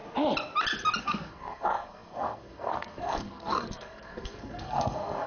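A Brussels Griffon dog making short vocal sounds as it plays: a quick run of them about half a second in, then more scattered over the next few seconds.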